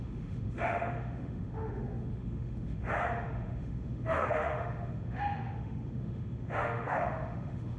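A dog barking, about seven short barks at uneven intervals, over a steady low hum.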